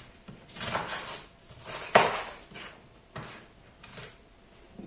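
Kitchen knife slicing a red bell pepper into thin strips on a wooden cutting board: about five separate strokes knock on the board, the loudest about two seconds in.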